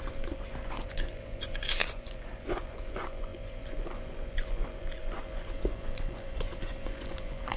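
Close-miked eating sounds of moong dal khichuri eaten by hand: chewing and mouth smacks, with many irregular short clicks, over a faint steady hum.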